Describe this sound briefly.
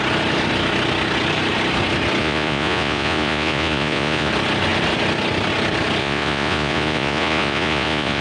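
Engine of a motorized outrigger boat (bangka) running steadily while under way, a loud, even drone.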